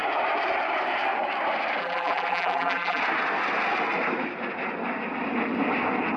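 Twin turbofan engines of a MiG-29 Fulcrum fighter in a display pass, giving loud, steady jet noise. About four seconds in, the sound loses its hiss and turns deeper.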